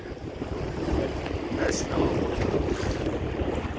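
Wind buffeting the microphone, with small waves lapping in shallow sea water.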